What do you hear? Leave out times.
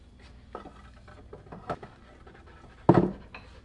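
Wooden axe handles and heads knocking and clattering against a wooden two-by-six rack as axes are set into it, in irregular sharp knocks. A dog pants throughout.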